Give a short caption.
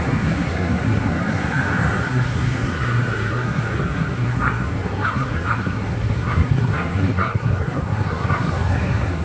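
Street traffic: a steady low rumble of passing scooters and cars.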